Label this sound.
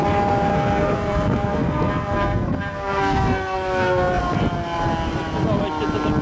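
model airplane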